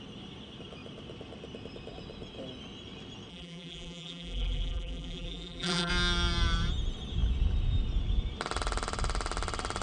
United States Minor Outlying Islands - Laysan albatross dancing ...
Sand Island ... Midway Atoll ... laysan albatross dancing ... Sony ECM 959 one point stereo mic to Sony Minidisk ... background noise ...